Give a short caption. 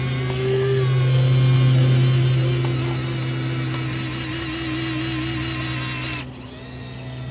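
Small electric motor of an RC rollback truck's tilt bed running with a steady whine as it draws the loaded bed forward and down.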